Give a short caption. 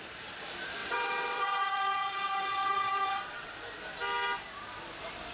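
Vehicle horns honking over steady street and traffic noise.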